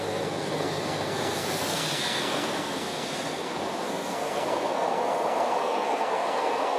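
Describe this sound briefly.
Diesel-hauled passenger train running through the station without stopping.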